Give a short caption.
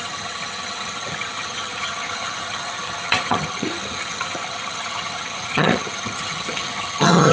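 Water running steadily from a bathroom tap into the sink.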